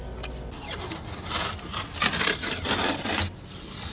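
Adhesive tape pulled off its roll in several quick rasping strips, used to strap a freshly sealed headlight lens to its housing. The pulls stop suddenly about three and a half seconds in.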